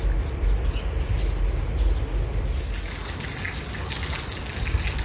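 Water dripping and trickling, with many small drips that come thicker in the second half, over a low steady rumble.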